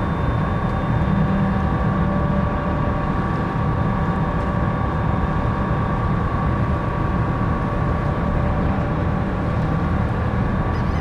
Soundscapes > Urban
AMBNaut-Summer Fort Morgan Ferry near edge, water, birds, afternoon QCF Gulf Shores Alabama Zoom H1n
near the starboard side of the Ferry between Dauphin Island and Fort Morgan, Alabama. Summer late afternoon, engines, passengers, seagulls, wind, waves.
engines, ferry, field-recording, seagulls, water, wind